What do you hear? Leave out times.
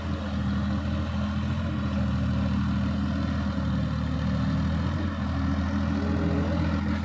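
Sonalika DI-50 RX tractor's diesel engine running steadily under load while driving a rotary tiller through dry soil.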